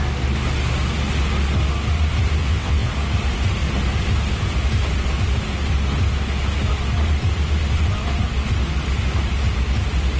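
Inside the cab of a Scania R420 truck cruising on a wet motorway: its straight-six diesel engine runs with a steady low drone under a constant rushing hiss of tyres on the wet road and rain.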